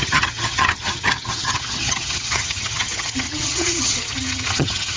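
A hand pepper grinder clicking as it grinds pepper for about the first two seconds, then a steak sizzling in oil in a frying pan. A single sharp knock comes near the end.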